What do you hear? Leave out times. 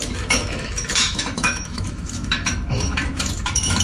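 Ratchet clicking and metal tools clinking as a long-handled socket ratchet is worked on an oil pump mounting bolt of an engine block on a stand.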